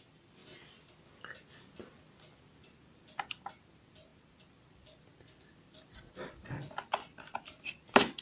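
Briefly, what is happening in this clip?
A small screwdriver turning out the screws of a laptop's bottom panel: faint scattered clicks and scrapes of the bit in the screw heads.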